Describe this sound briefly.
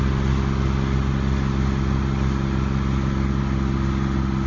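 Small tracked rice combine harvester running steadily while cutting and threshing rice: its engine and the cutting and threshing gear make a constant drone with a whirring mechanical hiss above it.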